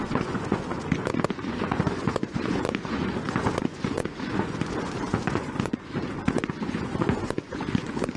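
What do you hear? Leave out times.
Fireworks display.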